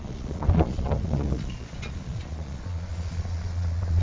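Wind buffeting the microphone, a steady low rumble, with a brief louder burst of noise about a second in.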